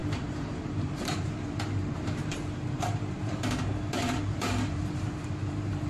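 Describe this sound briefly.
Scattered light clicks and taps of a whole tilapia and fingers knocking on a stainless steel plate as masala marinade is rubbed into the fish.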